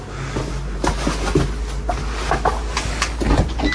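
Light footsteps and a few scattered clicks and knocks as someone reaches a metal entrance door and takes hold of its handle, over a low steady hum.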